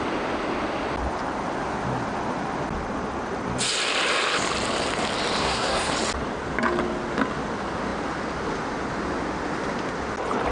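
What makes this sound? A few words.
flowing water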